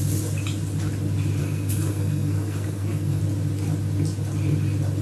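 A steady low hum, with a few faint clicks and rustles of plastic grocery bags being handled.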